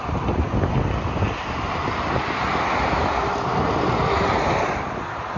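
Expressway traffic: a steady rush of car tyres and engines that swells and eases as vehicles pass, with gusts of wind buffeting the microphone.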